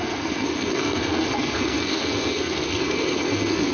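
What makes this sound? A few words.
water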